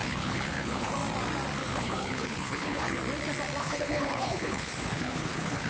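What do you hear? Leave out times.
Trail motorcycles racing on a dirt track at a distance, a steady mixed drone of several engines under load.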